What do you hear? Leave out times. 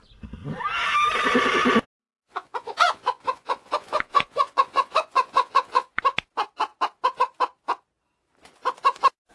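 A run of farm-animal calls.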